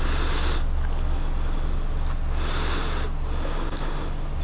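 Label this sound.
breathing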